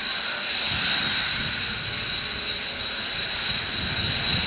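Kawasaki T-4 jet trainer's twin turbofan engines idling on the ground with a steady high-pitched whine, under gusty wind rumble on the microphone.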